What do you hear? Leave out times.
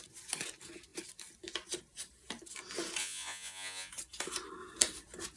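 A burnishing tool rubbed and pressed along score lines on a cardstock band, creasing them crisp: faint, short scrapes and taps of tool on paper.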